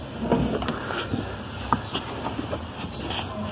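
Scattered light plastic clicks and rustles of a scan-tool cable connector being handled and fitted into the truck's OBD1 diagnostic connector under the dash.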